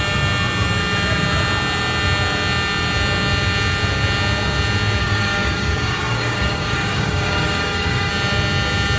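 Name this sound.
TIG welder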